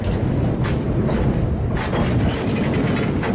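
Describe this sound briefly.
A train of 900 mm narrow-gauge hopper wagons rolls past close by. Its wheels click over the rail joints over a continuous rumble and rattle.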